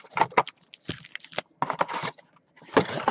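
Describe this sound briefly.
Cardboard trading-card hobby box being opened and handled: a series of short, noisy scrapes and rustles in irregular bursts.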